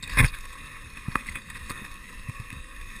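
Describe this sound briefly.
Mountain bike riding fast down a gravel forest trail: a continuous rush of tyre noise with frequent, irregular sharp knocks and rattles as the bike hits bumps.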